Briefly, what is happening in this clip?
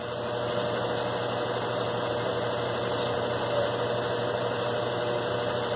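Consul CWG12 top-load washing machine spinning its basket: a steady motor hum with a constant tone.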